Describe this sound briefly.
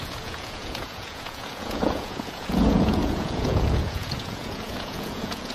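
Rain falling steadily on a concrete pavement, a constant hiss of drops on the wet, puddled surface. A few brief low rumbles come through it.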